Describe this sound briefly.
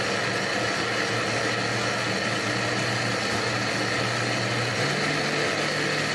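Countertop blender motor running steadily as it purees a thick mixture of stewed greens, milk, fresh cheese and peanuts into a green sauce.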